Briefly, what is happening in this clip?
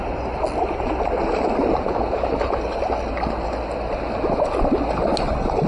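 River water flowing: a steady, fairly loud water noise with a busy, bubbling texture.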